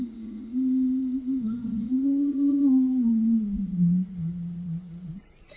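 A woman humming with her mouth closed in one long unbroken hum. It wanders slowly up and down in pitch like a loose tune, then tails off about five seconds in.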